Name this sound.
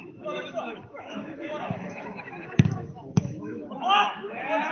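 football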